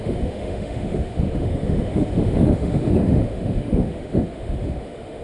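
Wind buffeting the camera's microphone: an uneven low rumble that swells and drops in gusts, easing off near the end.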